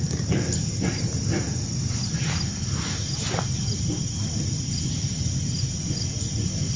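Insects trilling steadily in the grass, high and continuous, over a low background rumble.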